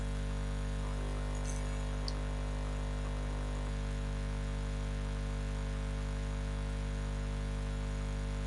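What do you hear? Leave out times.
Steady low mains hum.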